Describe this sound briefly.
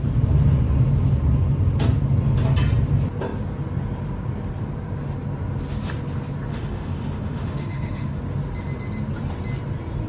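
Restaurant room tone.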